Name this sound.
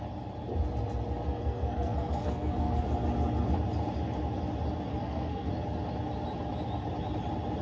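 washing machine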